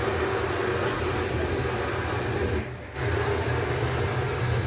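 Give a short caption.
Flamethrower blasting flame into a steel barrel smoker's firebox to burn it clean: a loud steady hiss with a low rumble beneath.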